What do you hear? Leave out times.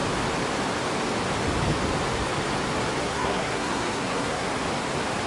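Torrential rain pouring down, a dense steady hiss of heavy rainfall.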